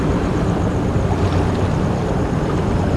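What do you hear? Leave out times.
Steady low hum of a large cruise ship's machinery over a continuous watery wash.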